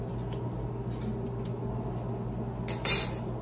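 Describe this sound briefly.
Cutlery clinking on a ceramic plate.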